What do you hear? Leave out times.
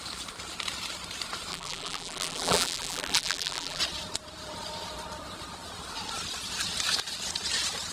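Leafy branches and twigs rustling and snapping as dense brush is hacked and pushed aside with a machete, in many short irregular cracks over a steady high rustle.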